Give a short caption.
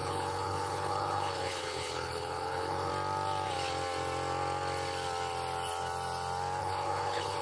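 Backpack brush cutter engine running at high revs with a circular cutting blade, cutting through grass and weeds.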